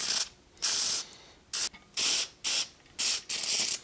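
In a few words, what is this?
aerosol spray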